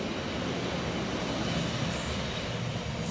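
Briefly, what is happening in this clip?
Wagons of a container freight train rolling past on steel rails.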